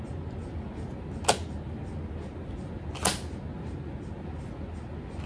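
Tarot cards being handled on a table: two sharp snaps about a second and three-quarters apart, then a fainter one near the end, over a low steady hum.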